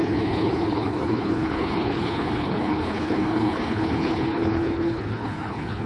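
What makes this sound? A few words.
race car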